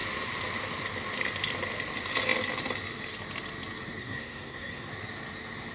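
Blended raw tomato juice poured from a blender jug into a hot pot of wilted spinach, sizzling and bubbling, with a louder crackly stretch about one to two seconds in that then dies down.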